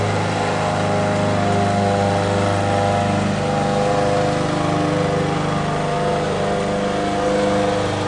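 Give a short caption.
Lawn mower running steadily while mowing grass, its motor hum wavering slightly in pitch and loudness.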